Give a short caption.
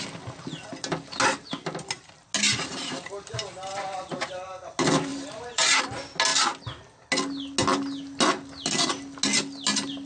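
Metal spatula scraping and knocking against a wok in irregular strokes as braised pork hocks are stirred in their sauce.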